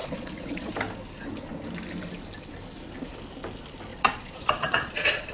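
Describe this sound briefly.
Kitchen tap running into a sink while plates are washed by hand.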